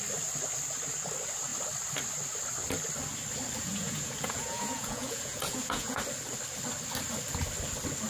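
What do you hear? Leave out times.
A dove cooing faintly over a steady, high-pitched insect drone.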